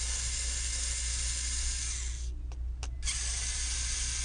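Pen-style electric screwdriver whirring as it backs out the captive screws holding a laptop's CPU heatsink and fan. It runs steadily, stops with a click a little under two and a half seconds in, then runs again.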